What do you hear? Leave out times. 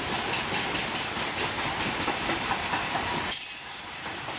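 Loaded coal wagons of a freight train rolling steadily past: a continuous rumble with the clickety-clack of wheels over rail joints.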